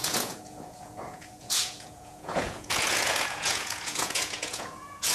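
Wax paper rustling and crinkling in short, faint bursts as sheets are laid over aluminium foil and smoothed flat by hand.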